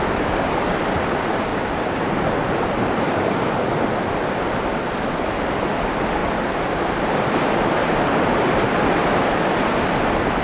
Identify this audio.
Soundscapes > Nature
Denmark - Ishøj Strand - Waves
My very first field recording. Taken in December 2025 at Ishøj Strand in Denmark.
denmark, sea, tascam